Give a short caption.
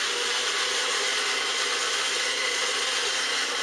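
Small blender running steadily at full speed, grinding dried vegetable bouillon crumbles into powder.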